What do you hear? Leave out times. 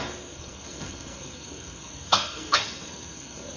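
Dishes and utensils clattering and knocking now and then at a kitchen sink, in short clusters over a steady hiss.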